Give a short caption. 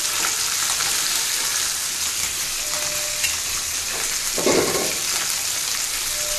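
Small whole fish sizzling in hot oil in a shallow frying pan, with a metal spatula scraping and knocking against the pan as the fish are lifted out.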